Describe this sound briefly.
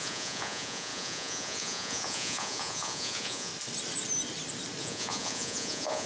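Potato slices sizzling as they shallow-fry in oil in a frying pan, with clicks and scrapes of kitchen tongs turning them against the pan.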